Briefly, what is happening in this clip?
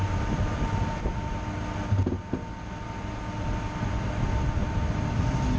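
Engine of the camera's vehicle running with a steady low drone under road and wind noise while driving in traffic. The engine note rises and falls a few times with speed.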